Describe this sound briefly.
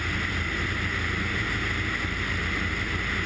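Light ski-plane's engine and propeller in steady cruise flight, a constant drone with no change in pitch, recorded by a camera mounted on the outside of the aircraft.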